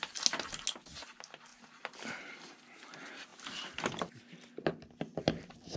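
Handling noise from gloved hands and a hand tool working a thin safety cable at a ceiling-mounted speaker bracket: scattered light clicks and rustles, with a few sharper knocks near the end.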